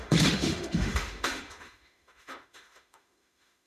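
Heavy thud of a person's body slamming into a drywall wall, punching a hole through it, then a second thump about a second in as he comes down on the wooden floor, followed by a few light knocks.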